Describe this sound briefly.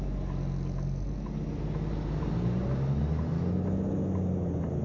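Kenworth T880 semi truck's diesel engine revving up and falling back again and again under heavy load as it strains to pull a lowboy trailer loaded with a D10 bulldozer through wet mud.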